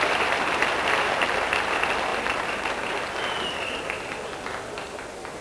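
Crowd applauding, with many hands clapping, slowly dying away towards the end.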